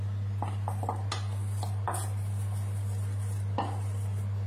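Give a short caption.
A serving utensil knocking and scraping against a metal frying pan as rigatoni are scooped out of it, in a dozen or so irregular clicks, over a steady low hum.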